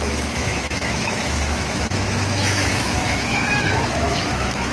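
Chicken leg quarters sizzling faintly on a charcoal grill: a steady low hiss.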